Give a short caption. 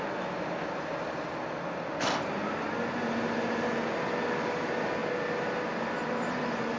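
Diesel engine of a Junttan PM25 piling rig running steadily, its pitch stepping up and down several times.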